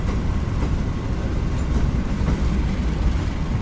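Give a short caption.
Passenger coaches of a diesel-hauled train rolling past at speed: a steady rumble of wheels on rail with clickety-clack over the rail joints.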